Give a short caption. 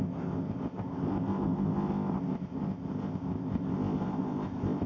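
Bernina Railway train running, heard from on board: a steady rumble of wheels on the rails.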